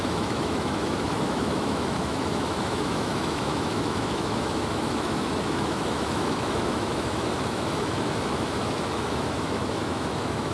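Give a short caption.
Waves breaking and surf washing steadily.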